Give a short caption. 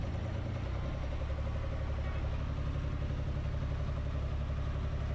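Universal 445 DT tractor's four-cylinder diesel engine running steadily, heard from inside the cab.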